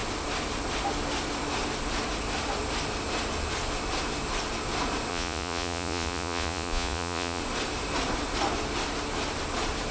Kastrycnetskaya, Minsk, Belarus - Printing house
7 August